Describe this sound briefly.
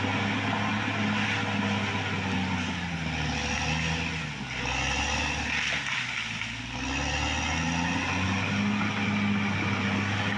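Caterpillar D6R XL bulldozer's diesel engine running as the machine works, its engine speed repeatedly rising and falling.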